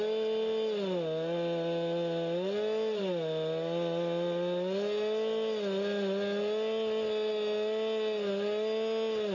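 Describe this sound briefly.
Chainsaw engine running and being revved up and down.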